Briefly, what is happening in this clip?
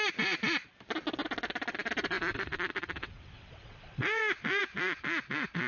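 Mallard quacking, loud and close: a descending run of about five quacks, a fast chatter of short notes.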